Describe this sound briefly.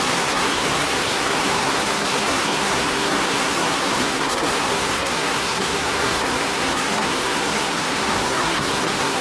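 Steady rushing of muddy floodwater from a swollen stream, with heavy rain falling on the water.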